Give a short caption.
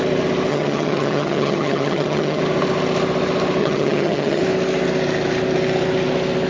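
Sportfishing boat's engine running with a steady, unchanging drone.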